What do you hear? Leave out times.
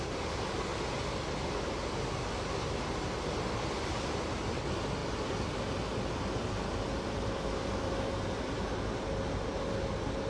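Chemical tanker passing close by: a steady rush of bow-wave water and ship machinery noise with a steady hum, growing gradually louder as the ship goes past.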